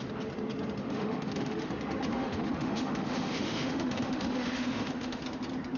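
Union Pacific diesel locomotive and freight cars rolling past close by: a steady engine hum under rapid clicking of wheels over the rails. It is loudest about two and a half to four and a half seconds in, as the locomotive passes.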